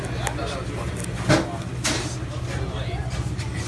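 Fishing boat's engine running with a steady low rumble under background voices, with one sharp thump about one and a half seconds in.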